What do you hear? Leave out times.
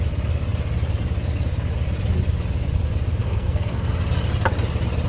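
A steady low engine-like hum.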